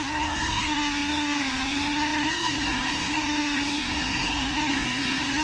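GEPRC Cinelog35 cinewhoop's brushless motors and ducted propellers whining steadily in flight, the pitch wavering up and down a little with throttle changes.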